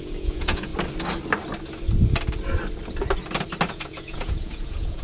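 Light clicks and knocks of fishing tackle being handled in a small boat, with a dull thump about two seconds in and another near the end, over a steady low hum.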